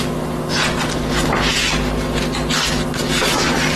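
A picture book's paper page being turned by hand: faint rustling with a few small ticks, over a steady low hum.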